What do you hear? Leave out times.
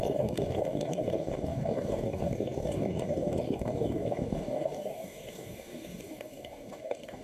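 A scuba diver's breathing heard underwater.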